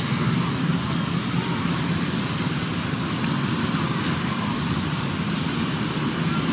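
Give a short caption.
Steady outdoor background noise.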